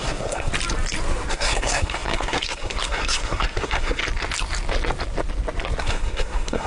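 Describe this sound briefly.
Close-miked mukbang eating of a soft steamed dim sum dumpling: wet bites, chewing and lip smacks with many small, sticky mouth clicks, over a steady low hum.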